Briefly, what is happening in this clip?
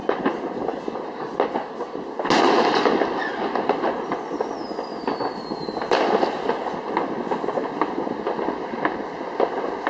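Fireworks display: shells bursting with sharp bangs.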